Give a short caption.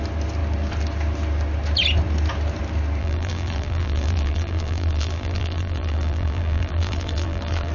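Budgerigars pecking and husking millet seed from a palm, a dense patter of tiny clicks.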